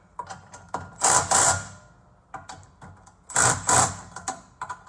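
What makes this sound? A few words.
cordless driver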